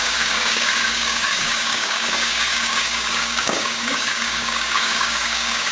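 Pieces of red snapper sizzling in hot oil in a wok, a steady hiss, with a single sharp click near three and a half seconds in as wooden chopsticks turn the pieces against the pan.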